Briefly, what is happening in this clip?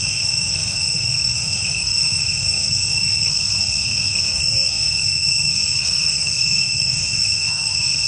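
Steady, high-pitched insect chorus, droning unbroken in several even tones, over a faint low rumble.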